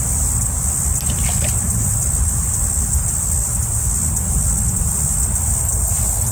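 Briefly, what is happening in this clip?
Steady high-pitched chorus of insects such as crickets.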